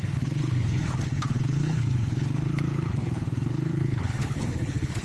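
Small motorcycle engine idling close by, its pitch rising and falling slightly, with a few light metallic clicks over it.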